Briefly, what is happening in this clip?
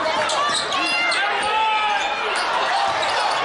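Basketball game in a large gym: a ball bouncing on the hardwood court amid the crowd's steady voices and shouts.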